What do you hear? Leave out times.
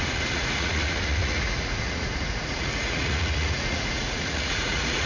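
Steady rushing of small waves breaking on a sandy beach, with an uneven low rumble of wind buffeting the microphone.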